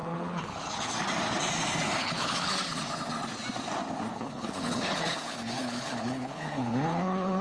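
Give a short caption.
A Škoda Fabia rally car at full stage pace. The engine revs climb and fall several times as it shifts and lifts for corners, and tyres scrabble and slide on loose dirt and gravel between the revs.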